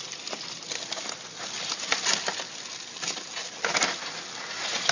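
Cardboard egg-crate flats in a dubia roach bin rustling and scraping as a hand shifts them, with irregular crinkles and a few sharper knocks, the loudest about four seconds in and just before the end.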